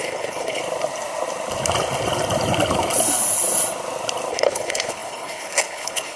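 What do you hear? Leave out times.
Scuba breathing heard underwater.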